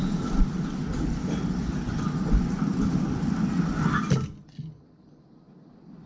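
Steady low rumbling background noise that drops away abruptly about four and a half seconds in.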